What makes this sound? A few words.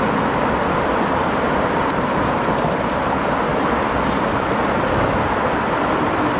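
electric locomotive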